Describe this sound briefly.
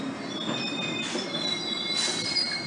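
GO Transit bilevel passenger coaches rolling past at a platform, steel wheels squealing in several high, wavering tones over a low rolling rumble.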